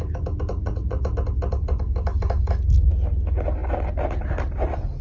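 Quick run of light clicks of fingers tapping the stool's gold-finished leg, then a hand rubbing over the padded seat cushion.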